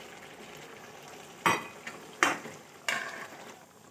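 Chicken curry sizzling in a metal kadai after a little hot water has gone in. A metal spoon stirs it and knocks against the pan three times in the second half.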